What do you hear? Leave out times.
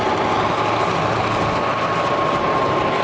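Victorian Railways T class diesel-electric locomotives, EMD two-stroke diesels, running under load as they haul a passenger train past, a steady engine drone with the rumble of the train.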